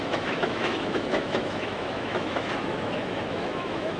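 Steady hiss with scattered faint crackles from an old recording's soundtrack.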